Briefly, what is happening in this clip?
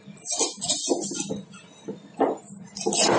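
Irregular clinks and knocks of a spoon and steel kitchen containers being handled.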